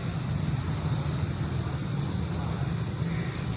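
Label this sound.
engine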